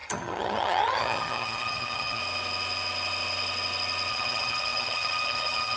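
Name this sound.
lathe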